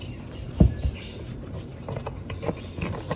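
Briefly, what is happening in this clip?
Scattered light knocks and rustling as hands work T-shirt yarn strips around the nails of a wooden rug loom.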